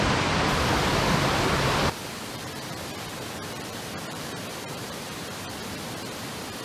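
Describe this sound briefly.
Small waterfall rushing into a mountain-stream pool.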